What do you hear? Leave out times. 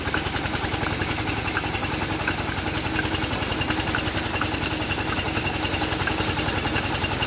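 Small electric motor spinning the threshing drum of a homemade cardboard-and-PVC toy rice thresher, running steadily with scattered light ticks.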